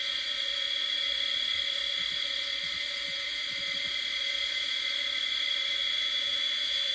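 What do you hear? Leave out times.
Conner Peripherals CFS1621A (Seagate ST31621A) hard drive, three platters spinning at its 3600 rpm, giving a steady high-pitched whine over a fainter lower hum.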